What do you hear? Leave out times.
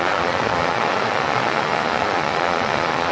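Steady engine, tyre and road noise heard inside the cabin of a moving city bus as it pulls in toward a bus stop.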